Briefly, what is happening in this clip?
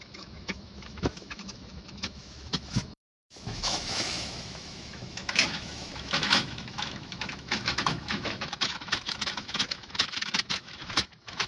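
Small clicks, knocks and rattles of hands and tools working inside an open slot machine cabinet.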